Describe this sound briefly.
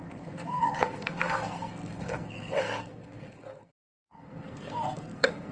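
Wet squelching of raw beef chunks and spice paste being kneaded by hand in an aluminium pressure cooker.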